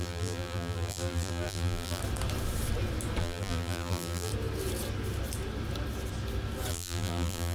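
Scattered light clicks and scrapes of a trading card being handled and slid into a rigid plastic top loader, over a low steady hum.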